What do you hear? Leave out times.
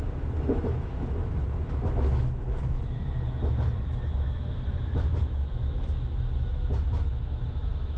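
Pragoimex T3R.EV tram running on the line, heard from the driver's cab: a steady low rumble of wheels on the rails with a high steady whine.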